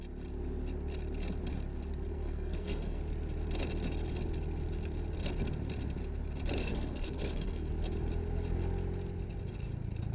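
Yamaha Mio i 125 scooter under way, its engine running steadily after building up over the first second.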